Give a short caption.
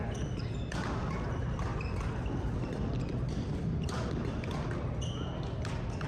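Shuttlecocks being struck by badminton rackets in irregular sharp hits, with short high shoe squeaks on the court floor and a steady hubbub of voices echoing in a large sports hall with several games going on.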